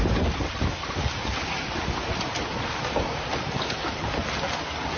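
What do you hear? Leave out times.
Golf-ball-sized hailstones pelting parked cars and the street in a heavy hailstorm: a dense, steady clatter of countless hard impacts over a rushing downpour.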